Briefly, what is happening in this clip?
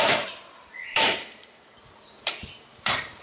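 Hatchet chopping through a rack of raw lamb ribs on a wooden stump block.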